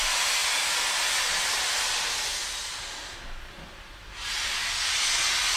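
Steam locomotive venting steam with a loud, steady hiss that dies away about three seconds in, then a second blast of steam starts about a second later.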